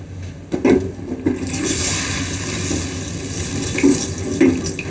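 Thick ketchup-and-oyster-sauce barbecue sauce sizzling in a small steel saucepan as it heats, stirred with a silicone spatula. The sizzle starts about one and a half seconds in, with a few light knocks of the spatula against the pan.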